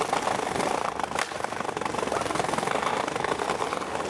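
Skateboard wheels rolling over pavement with a steady rushing noise, and one sharp click about one and a half seconds in.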